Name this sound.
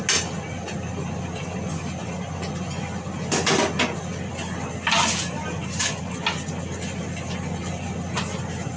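kitchen utensils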